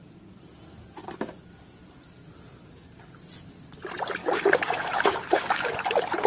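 A hand swishing and splashing water in a plastic tub while washing a muddy toy. It is fairly quiet at first, with one brief splash, and busy, irregular sloshing starts about four seconds in.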